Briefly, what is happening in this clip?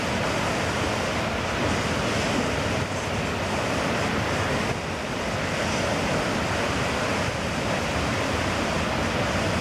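Whitewater rapids of the Kicking Horse River rushing, a steady, even noise of fast turbulent water.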